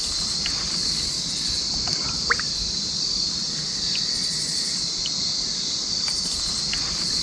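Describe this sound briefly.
Insect chorus: a steady high-pitched buzz with a fainter pulsing layer above it, with a few faint clicks.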